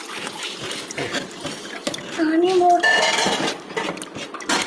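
Metal spoon scraping and clinking against a stainless steel mesh strainer while fruit pulp is pressed through it, with a louder metallic clatter about three seconds in.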